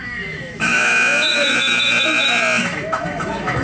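Gym scoreboard buzzer sounding one long, steady blast for about two seconds, starting about a second in.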